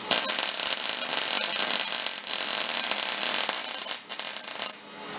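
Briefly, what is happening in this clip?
MIG welder arc crackling steadily as a bead is run across the back of a steel railroad-spike piece on a horseshoe.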